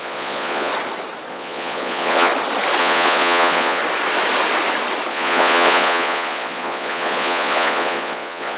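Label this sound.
ocean waves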